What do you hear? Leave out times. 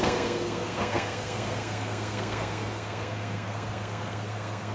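Meitetsu 1700 series electric train passing through the station, its wheels clattering over the rail joints.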